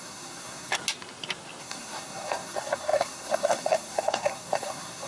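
Light metallic clicks and taps as the Powerglide transmission's low-band servo piston and return spring are pushed and turned into their bore in the case. There are a few sharp clicks, then a run of quick small ticks around the middle.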